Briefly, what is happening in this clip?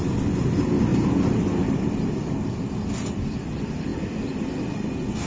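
Covered and tarpaulin freight wagons rolling past on the track, a steady low rumble of wheels on rails.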